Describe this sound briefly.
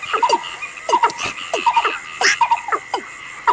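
A chorus of frogs calling.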